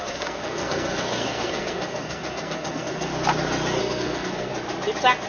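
An engine running steadily in the background, swelling a little about two and a half to three and a half seconds in.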